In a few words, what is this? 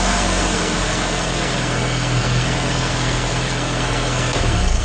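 car engine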